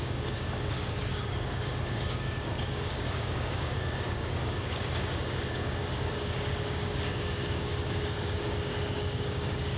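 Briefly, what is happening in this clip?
A BNSF freight train passing at close range.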